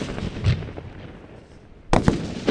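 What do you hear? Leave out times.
A fireworks display, with ground-fired multi-shot barrages launching and bursting.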